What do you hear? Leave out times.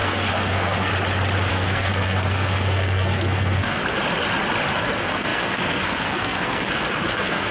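Rushing water of a waterfall and a fast, foaming stream in full spring flow, steady and changing abruptly in character several times.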